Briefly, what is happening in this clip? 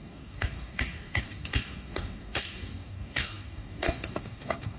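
Hatchet chopping and splitting kindling on a wooden chopping block: sharp, irregular chops, each a crisp wooden crack.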